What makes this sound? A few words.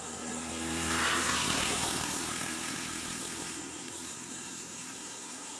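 vehicle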